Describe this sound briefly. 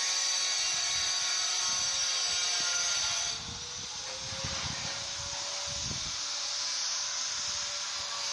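Corded electric power tool cutting ceramic floor tiles, its motor whining steadily under load.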